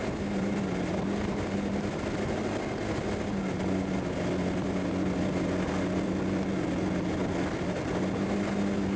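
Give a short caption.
Suzuki Burgman 400 scooter's single-cylinder engine droning steadily at motorway speed under a constant rush of wind, the hum dipping briefly a few times.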